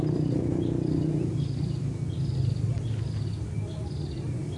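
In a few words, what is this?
traffic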